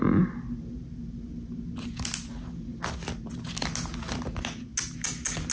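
Paper sticker sheets crinkling and crackling in quick, sharp little clicks as planner stickers are peeled and handled. The crackles get busier in the second half.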